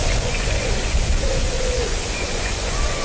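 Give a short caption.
Wind buffeting an outdoor nest-camera microphone, a heavy steady low rumble.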